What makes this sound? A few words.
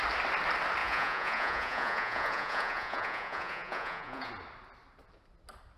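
applause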